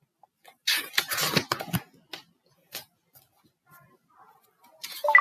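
Paper rustling as a page of a hardcover picture book is turned, with a couple of light taps after it. A short sound with a held tone comes near the end.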